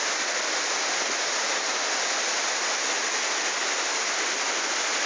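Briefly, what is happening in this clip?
Mountain waterfall and the rushing cascade below it, a loud, steady roar of falling and churning white water.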